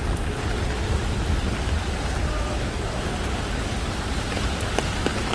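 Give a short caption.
Light rain falling on a wet street, with a few faint drips and a steady low rumble underneath.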